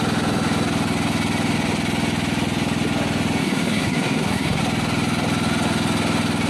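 Small engine running steadily at an even speed: a low, unchanging drone with rapid firing pulses.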